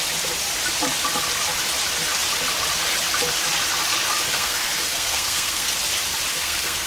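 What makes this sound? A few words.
shower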